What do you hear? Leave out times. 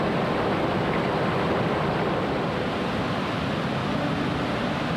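Fast-flowing mountain creek rushing over rocks and small cascades.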